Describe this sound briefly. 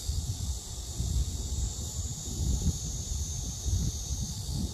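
A loud chorus of cicadas buzzing in a steady, high-pitched drone, with a low, uneven rumble underneath.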